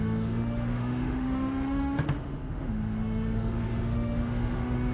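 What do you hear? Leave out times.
Turbocharged Honda Civic hatchback's four-cylinder engine under hard acceleration, heard from inside the cabin.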